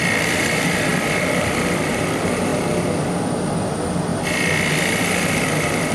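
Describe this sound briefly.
Axminster AW305WL wood lathe running with a steady hum while a skew chisel cuts a small spindle.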